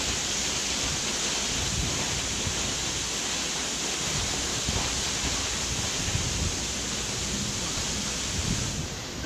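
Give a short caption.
Waterfall plunging into a rock pool.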